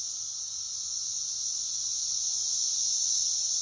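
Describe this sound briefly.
Massed chorus of Brood X periodical cicadas.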